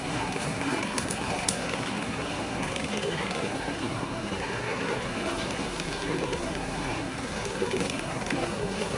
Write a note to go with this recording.
"Place de la Gare, Grenoble, evening curfew in the time of COVID19": Soundscape. Chapter 172-bis (add on august 18 2022) of Ascolto il tuo cuore, città. I listen to your heart, city, Thursday, June 3rd, 2021: recording from hotel room window in front of the Grenoble railway station during evening curfew. Almost than one year and four months after emergency disposition due to the epidemic of COVID19. Start at 9:31 p.m. end at 9:52 p.m. duration of recording 21’20”